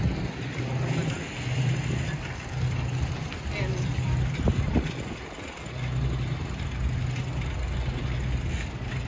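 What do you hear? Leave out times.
Bicycle riding along a paved path: a steady low rolling rumble from the ride.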